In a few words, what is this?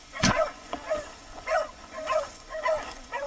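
hunting dog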